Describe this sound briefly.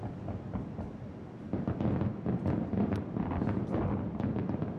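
Aerial firework shells bursting in a rapid barrage.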